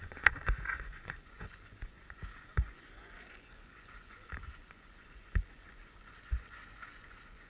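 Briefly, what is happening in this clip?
Skis sliding and scraping over packed snow, with wind rumbling on the microphone and a few sharp knocks.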